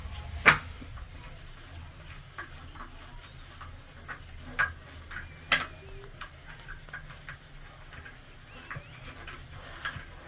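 Scattered light clicks and taps of a hand screwdriver and fingers working a plastic wall light fitting as its screws are driven into the tiled wall. A few sharper clicks stand out, about a second in, near the middle and near the end. Faint high chirps sound now and then.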